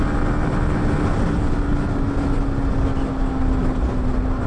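Motorcycle running fast, a steady engine note sinking slightly in pitch under heavy wind rush on the rider's microphone.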